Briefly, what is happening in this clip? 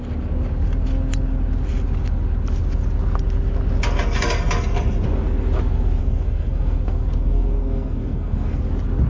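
Duramax diesel tow truck engine idling with a steady low rumble, with scattered metallic clanks and knocks as wheel dollies and gear are handled.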